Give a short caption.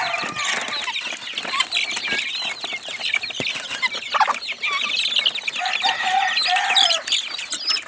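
A pen of young game-fowl chicks peeping and clucking nonstop, many short high calls overlapping.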